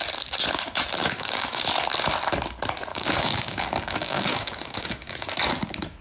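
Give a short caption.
A plastic baseball-card pack wrapper being torn open and crinkled by hand.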